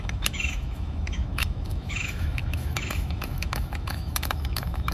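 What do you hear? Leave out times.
Irregular small clicks and two short scrapes of brass hose fittings being handled and screwed together on a pressure washer gun, over a low steady rumble.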